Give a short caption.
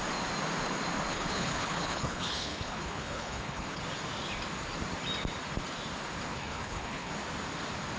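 Tropical rainforest ambience: a steady hiss of background noise with faint, scattered bird chirps.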